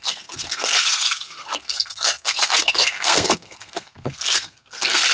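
Foil wrappers of Panini Mosaic basketball card packs crinkling and tearing as they are opened, with cards handled, in irregular rustling spells broken by short pauses.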